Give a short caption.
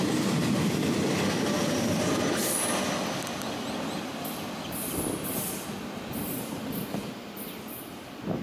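TRA EMU700 electric multiple unit pulling out of the platform.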